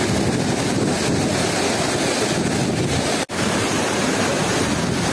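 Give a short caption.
Mantokha waterfall, a man-made fall of about 180 feet with its water coming down under pressure: a loud, steady rush of falling water that would drown out voices standing nearby.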